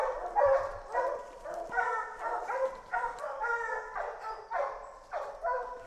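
Several bear hounds baying steadily at a tree, their bawls overlapping in a quick run of about two or three calls a second. This is the tree bark that tells the hunters the bear is treed.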